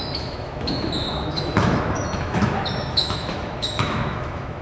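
Basketball bouncing on a hardwood gym floor, several bounces, with short high squeaks of sneakers on the court as players move, in an echoing gym.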